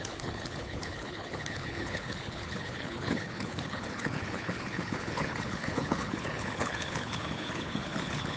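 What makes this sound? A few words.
electric motor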